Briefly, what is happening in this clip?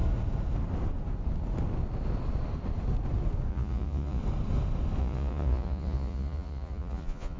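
Wind buffeting the microphone of a rider on a moving Bajaj Pulsar NS200 motorcycle, with the bike's engine and road noise underneath: a steady low rumble.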